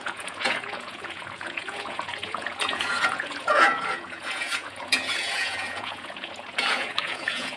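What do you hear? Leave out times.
A spatula stirring thick, bubbling curry in an aluminium pot.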